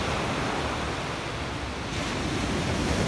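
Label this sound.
sea surf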